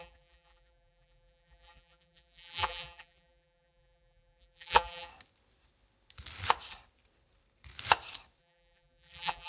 Sound of someone who is cutting vegetables (chicory). Sound recorded with a ZOOM H4N Pro.
Son de quelqu’un qui coupe des légumes (endive). Son enregistré avec un ZOOM H4N Pro.